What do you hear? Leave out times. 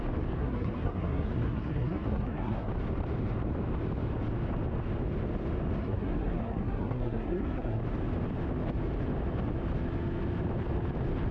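Steady wind buffeting on the microphone over a Can-Am Ryker 900's three-cylinder engine running at an even speed while riding.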